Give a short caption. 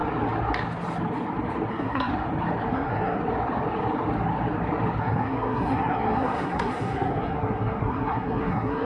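Steady background hum and hiss, with a few faint light clicks as wooden ice-cream sticks are handled and set down on a paper worksheet.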